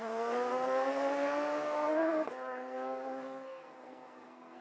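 Race motorcycle engine accelerating hard away out of a hairpin, its pitch rising steadily. About two and a half seconds in there is a sharp crack and the pitch steps down as it changes up a gear, then the engine fades into the distance.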